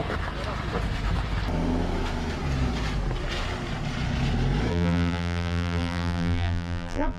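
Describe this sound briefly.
Off-road 4x4 engines running at low revs, with a steady low rumble, as they drive through shallow water on a muddy riverbed.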